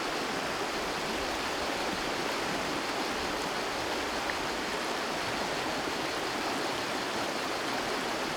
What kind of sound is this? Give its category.
Sound effects > Natural elements and explosions